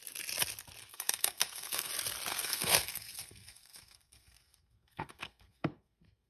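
Crinkling of plastic wrapping as a Blu-ray case is handled and turned over in the hands, a dense crackle loudest about two and a half seconds in. This is followed by a couple of light taps of the plastic case near the end.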